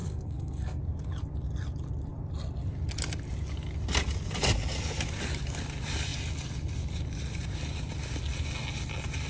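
Close-up eating sounds of a chicken breakfast sandwich being bitten and chewed: small crunches and mouth clicks, with two louder crunches about three and a half and four and a half seconds in, over a steady low hum.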